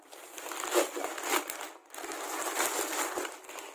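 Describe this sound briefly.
Plastic courier mailer pouch being torn open and crinkled by hand, rustling in irregular bursts.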